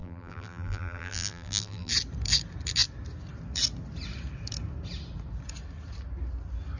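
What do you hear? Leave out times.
Ratchet wrench clicking in short bursts as a socket on an extension turns a coil-pack bolt on a small four-cylinder petrol engine.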